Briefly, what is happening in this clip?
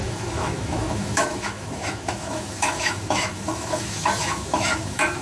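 Chutney mixture sizzling in a hot pan as a spoon stirs it, with a steady frying hiss.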